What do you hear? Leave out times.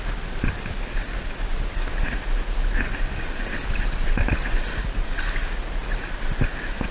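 Water sloshing and splashing in a slot-canyon pool as a canyoneer moves through it on rope, with a few sharp knocks.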